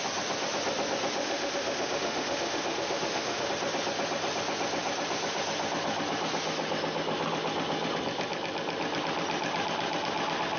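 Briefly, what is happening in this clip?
TOS OH4 gear shaper running, a steady mechanical hum and hiss from its drive.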